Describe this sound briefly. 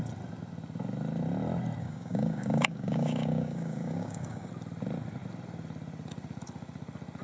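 Motorcycle engine revving up and down again and again, with a couple of sharp clicks.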